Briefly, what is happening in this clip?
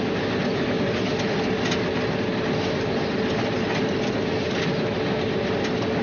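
ALCO diesel locomotive running under way, heard from inside its cab: a steady drone with a held hum, and scattered sharp clicks from the wheels on the track.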